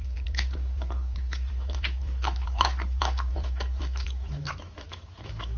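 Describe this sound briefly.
Close-miked eating: chewing with many sharp crunches of crisp fried food, spread irregularly throughout.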